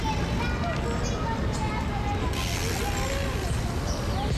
# a, Cl., Bogotá, Colombia - Parque de Los Azules
El Parque de Los Azules is a famous neighborhood park with a great variety of elements for recreation, it’s a place where many children and young people go to have fun. The fundamental sound is the sound of traffic, because despite being a quiet park, the distance between it and Highway 30 is five blocks, therefore, the sound of traffic is very noticeable, especially in low frequencies. As a sound signal we find the singing of birds, the barking of dogs and the passing of bicycles. The characteristic sound mark of the place are the screams of children, who shout recognizable words in Spanish. You hear the word "tapabocas" a couple of times, this is an important factor, knowing that we are in 2021.